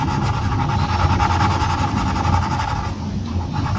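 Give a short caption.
Graphite pencil scratching on paper in quick, repeated hatching strokes as fur is shaded in.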